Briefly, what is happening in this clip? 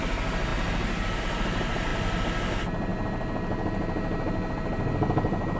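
Helicopter engine and rotor noise, a steady drone with a low pulsing underneath.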